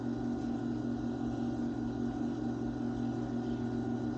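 Electric potter's wheel running with a steady, even motor hum.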